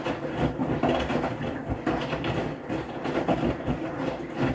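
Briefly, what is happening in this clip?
Whirlpool FreshCare+ front-loading washing machine in its wash phase, its drum turning the wet load.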